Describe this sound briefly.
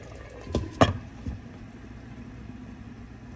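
Eddoes simmering in tomato masala in a stainless-steel pan, a steady sizzling and bubbling hiss. A few sharp knocks on the pan cut through it.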